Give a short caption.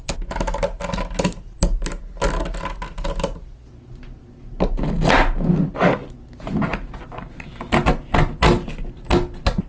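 Small magnetic balls clicking and snapping together as sheets of them are laid onto a block and pressed into place by hand: rapid, irregular clicks in clusters, with a few brief pauses.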